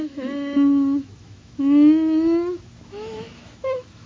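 A child humming: two long held notes about a second each, the second rising slightly in pitch, then a short higher note near the end.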